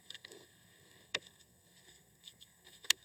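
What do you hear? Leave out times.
Thin plastic water bottle crackling as it is handled and tipped to pour water.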